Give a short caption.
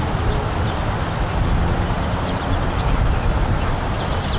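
Outdoor lakeshore ambience: a steady rush of wind over rippling water, with a few faint short bird calls.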